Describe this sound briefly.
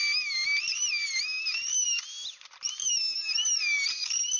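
Handheld Dremel rotary tool cutting a channel into a flat plastic panel: a high-pitched whine whose pitch sags and recovers as the bit bites into the plastic.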